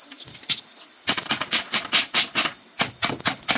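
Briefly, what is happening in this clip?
Irregular sharp knocks and taps.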